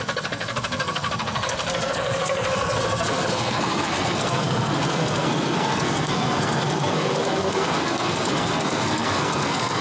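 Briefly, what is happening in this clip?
Miniature-railway steam locomotive approaching and passing with its passenger carriages, growing steadily louder.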